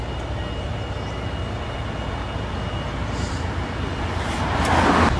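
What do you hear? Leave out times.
Volvo city bus idling at a stop.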